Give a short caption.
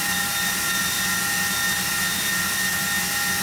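Electric mixer running steadily at high speed, whipping the eggs and sugar for a sponge cake, with a constant motor whine.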